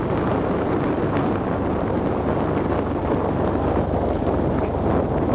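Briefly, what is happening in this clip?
Supermoto motorcycle engine running steadily while the bike is ridden, with wind rushing over the microphone.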